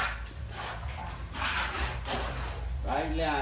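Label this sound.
trowel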